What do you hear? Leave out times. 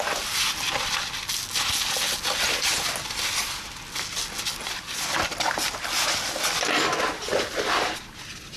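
Hands handling a fabric laptop backpack: the cloth and padded straps rustle and swish.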